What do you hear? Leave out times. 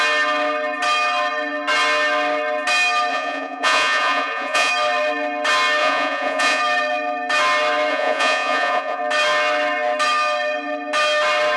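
Several church bells swung in their wooden frame and rung together at close range.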